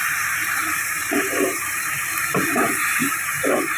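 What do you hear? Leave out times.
Shelled mussels and chillies sizzling in a hot wok with a little added water, a steady hiss, while a wooden spatula scrapes and stirs them in irregular strokes.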